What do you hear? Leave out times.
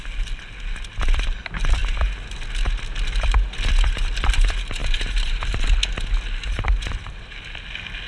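Mountain bike ridden fast down a rough dirt forest trail, heard from a camera mounted on the bike: a constant rumble of tyres and wind on the microphone, with frequent rattling clicks and knocks from the bike over bumps.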